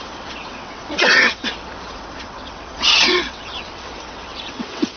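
Two short, harsh pained gasps from a person, about two seconds apart, the first the louder.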